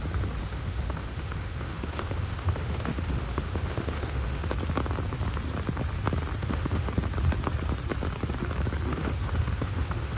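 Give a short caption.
Heavy rain falling steadily, a dense patter of drops.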